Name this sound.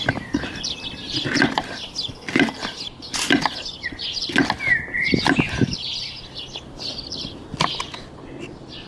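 birds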